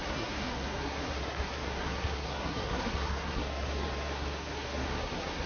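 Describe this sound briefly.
Steady rushing noise of churning canal water mixed with wind on the microphone.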